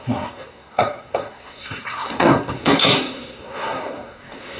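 Glassware clinking and knocking on a tabletop: several separate short clinks, the loudest about two and a half to three seconds in.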